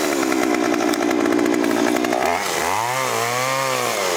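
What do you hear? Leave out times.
Poulan Pro 46cc two-stroke chainsaw with a 20-inch bar cutting through a fallen tree trunk. Its engine pitch climbs and drops several times between cuts, holding a steady high pitch while the chain is in the wood.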